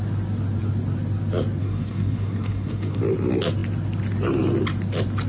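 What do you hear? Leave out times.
Pigs grunting: about five short grunts spread through, over a steady low hum.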